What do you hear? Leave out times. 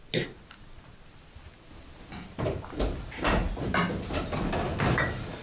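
A door opening and people coming in.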